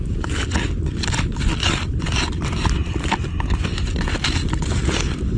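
A wooden stick poking and scraping among burning embers inside a small dirt-mound oven, with irregular crackles and scrapes that die down about a second before the end.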